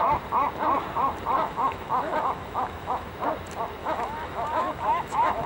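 A bird calling over and over in short rising-and-falling notes, about three a second, a little quieter in the middle.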